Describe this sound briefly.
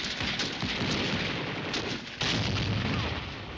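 Sustained battlefield gunfire: rifles and automatic weapons firing in dense, overlapping volleys and bursts.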